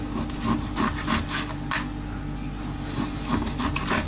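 Kitchen knife sawing through smoked pork loin on a plastic cutting board: faint slicing strokes, with one sharp tap near the middle.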